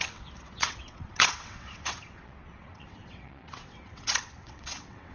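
Honor guard ceremonial drill: about six sharp, hard cracks at uneven intervals, with a few fainter clicks between them. The loudest comes about a second in.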